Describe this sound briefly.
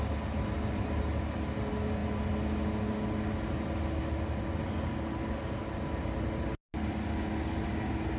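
Diesel engine of a truck-mounted crane lorry running steadily to power the crane, a constant low hum with tones that shift up and down in pitch now and then as the crane works a hanging bulk bag.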